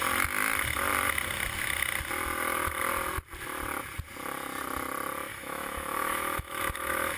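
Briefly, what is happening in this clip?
Racing sport quad's engine running hard, its pitch rising and falling as the rider works the throttle and gears, heard from a helmet camera with wind rush over the microphone.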